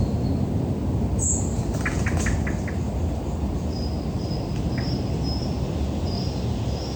Soundscapes > Nature
iPhone 16 stereo recording of quiet woods with some birds, wind through trees/foliage.